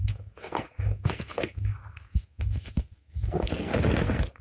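Handling noise close to the microphone: irregular rustling, crackling and knocks, with a sharp click about three seconds in and a longer rustle near the end as the webcam is moved.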